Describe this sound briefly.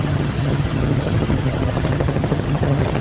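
Helicopter in flight: a loud, steady drone of rotor and engine with the fast beat of the rotor blades.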